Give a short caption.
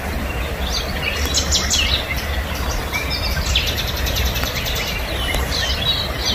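Small birds chirping and singing on and off, with short trills, over a steady low background hum.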